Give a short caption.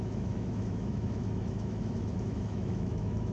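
New Flyer XN40 natural-gas city bus driving, heard from inside.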